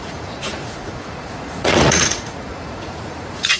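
A door slams shut once, about one and a half seconds in, over faint room tone.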